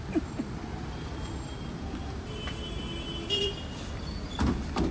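Steady city road traffic rumble with faint car horns in the distance, then two sharp knocks about half a second apart near the end.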